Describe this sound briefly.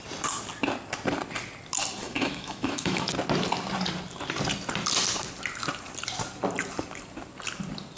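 Crisp papad (papadum) being bitten and chewed by two people, a run of sharp crunches.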